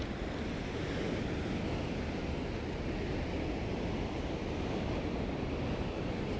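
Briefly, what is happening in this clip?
Sea waves breaking and washing over shoreline rocks, with wind rushing over the microphone: a steady, unbroken roar of surf.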